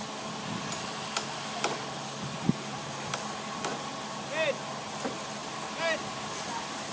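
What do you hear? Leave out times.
A motor hums steadily throughout, with scattered sharp knocks and clanks and a few short shouts from workers at a shipyard slipway.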